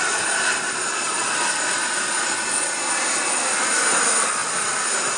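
Steady jet aircraft turbine noise on an airport apron: a loud even hiss with a thin high whine over it.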